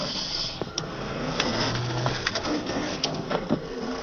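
Small electric motor and gearbox of an RC truck whining in spurts as it crawls over rough dirt and grass. The pitch rises and falls with the throttle, and there are scattered sharp clicks and snaps from the tyres on the ground.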